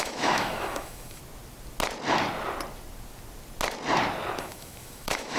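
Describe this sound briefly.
Springfield XD(M) 9mm pistol with a 3.8-inch barrel fired in slow aimed single shots.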